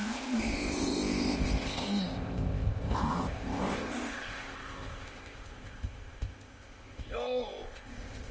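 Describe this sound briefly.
BMW 325i's engine revving up and down over and over as the car is thrown into a drift on snow.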